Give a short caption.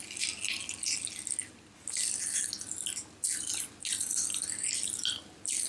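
Magic Pops popping candy crackling in an open mouth: dense runs of tiny high snaps, coming in stretches broken by short pauses.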